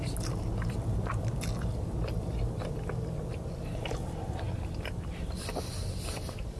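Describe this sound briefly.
Close-up chewing and biting of a chaffle breakfast sandwich, with many small wet mouth clicks throughout.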